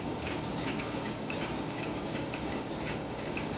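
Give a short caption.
Weight-driven cuckoo clock ticking faintly and steadily, its escapement giving a regular tick-tock.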